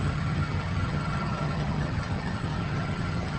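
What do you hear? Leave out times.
Wood-Mizer LT15 band sawmill's engine running steadily under power.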